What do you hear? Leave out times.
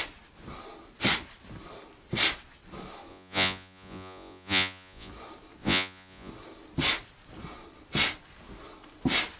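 A person breathing hard and rhythmically through the nose.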